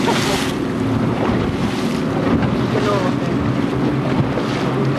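Rigid inflatable boat running over choppy sea: the steady drone of its engine under wind buffeting the microphone. Water hisses and slaps against the hull in several bursts.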